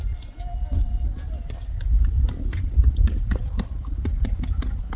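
Footsteps crunching and clicking irregularly on loose stones and gravel, with a low wind rumble on the microphone.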